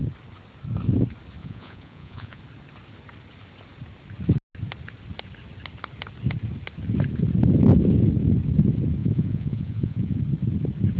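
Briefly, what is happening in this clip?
Gusty wind buffeting the camera microphone.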